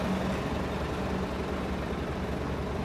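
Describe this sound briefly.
UD Quon truck's GH11 diesel engine idling steadily.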